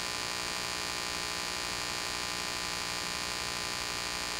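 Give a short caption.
Steady electrical hum with hiss, unchanging throughout, with no other sound on top.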